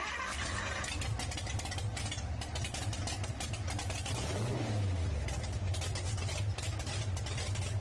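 A motor vehicle engine starting and revving, with a rapid crackle over a deep running note that rises and falls about halfway through.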